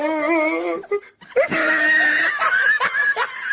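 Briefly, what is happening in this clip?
A person's loud wordless vocal outburst.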